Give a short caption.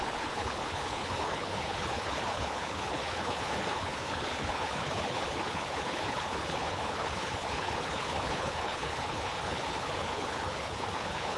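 Fast rocky stream rushing over boulders in white-water rapids: a steady, unbroken rush of water.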